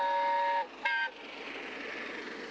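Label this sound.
steam locomotive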